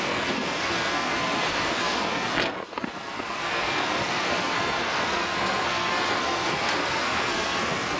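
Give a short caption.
Gale-force wind blasting across a cargo ship's open deck and buffeting the microphone, over the rush of heavy seas breaking along the hull in a storm.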